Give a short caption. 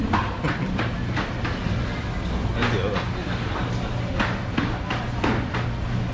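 Chef's knife knocking and tapping on a wooden cutting board as a cantaloupe is sliced, in many short irregular knocks, over a steady low hum.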